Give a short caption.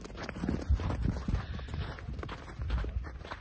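Footsteps on snow: an irregular series of short, soft crunching steps.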